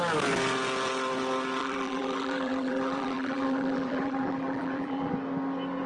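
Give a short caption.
Race car engine passing on the circuit.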